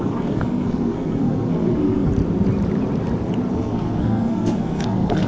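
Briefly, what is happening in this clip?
Wind buffeting the microphone over lapping lake water, a steady rumbling hiss.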